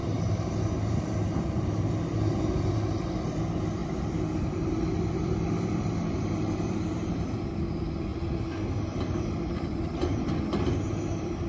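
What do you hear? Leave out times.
Kobelco SK350 hydraulic excavator's diesel engine running steadily as the machine digs and loads a dump truck, a constant engine drone without pauses.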